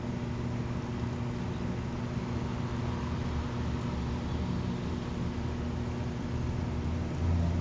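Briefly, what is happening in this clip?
Steady machine hum.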